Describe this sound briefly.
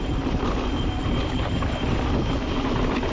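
Evil Wreckoning LS mountain bike riding down a dirt singletrack trail: tyres rumbling and rattling over dirt and rocks, with wind noise on the microphone. A thin, high-pitched freehub buzz comes and goes as the rider alternately coasts and pedals.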